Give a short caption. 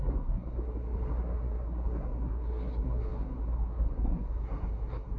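Car driving through city streets heard from inside the cabin: a steady low engine and road rumble with a few short knocks from bumps.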